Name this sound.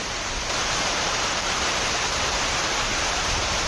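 rain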